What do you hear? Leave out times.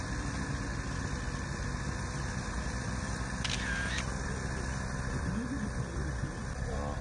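Motorcycle engines idling in a steady rumble.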